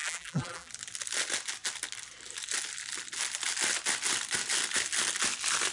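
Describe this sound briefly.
Stiff mailer material of a homemade glove sewn from a Priority Mail envelope crinkling and crackling as it is tugged tight onto a hand.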